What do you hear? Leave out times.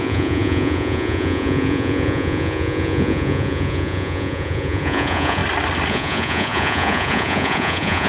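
An excavator's diesel engine runs steadily while its bucket pours sand and stones through a steel grate screen into a dump truck bed, the material rushing and rattling onto the metal.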